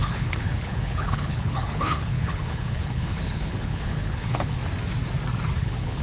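Outdoor forest ambience: a steady low rumble, with several short, high chirps that rise in pitch scattered through it, about two seconds in, three and a half seconds in, and again near the end.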